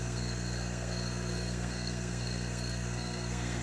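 A cricket chirping, a faint high chirp repeating at a steady pace, over a constant low electrical hum.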